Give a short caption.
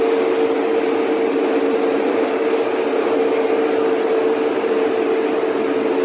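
Interior running noise of a Berlin U-Bahn class H train between stations: an even rumble of wheels on rail with a steady humming tone that holds the same pitch throughout, as at constant speed.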